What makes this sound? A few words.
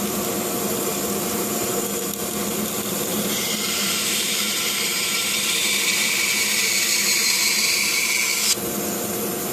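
bandsaw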